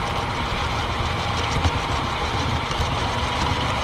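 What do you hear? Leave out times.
Garden-railway model steam locomotive running along the track while hauling a train of wagons, heard from on board: continuous running noise with a low hum and a thin, slowly wavering whine.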